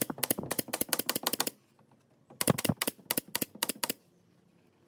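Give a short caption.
Pneumatic nail gun and hand work on pallet-wood boards: bursts of rapid sharp clicks and knocks.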